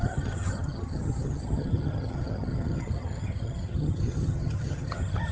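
Insects trilling steadily: a continuous high-pitched trill with a regular pulsed chirp at a lower pitch repeating beneath it. A low rumble runs underneath.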